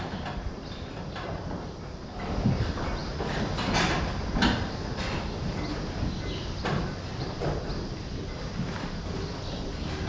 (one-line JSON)
{"title": "Halenfeld, Buchet, Deutschland - Kuhstall 2 / Cowshed 2", "date": "2014-07-06 13:05:00", "description": "Geräusche aus dem Kuhstall: Fressgitter klappern, Kühe muhen, Schwalben zwitschern.\nSounds coming from the cowshed: feed fence rattle, cows mooing, chirping swallows", "latitude": "50.26", "longitude": "6.32", "altitude": "504", "timezone": "Europe/Berlin"}